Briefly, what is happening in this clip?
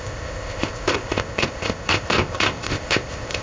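A deck of oracle cards shuffled by hand.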